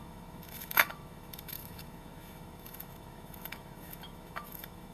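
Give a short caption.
Small kitchen knife cutting a red onion held in the hand: a run of light, irregular clicks and snips as the blade goes through the layers.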